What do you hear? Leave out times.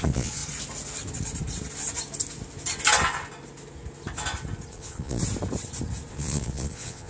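A couch frame knocking and scraping as it is hauled up over the edge of a garage roof.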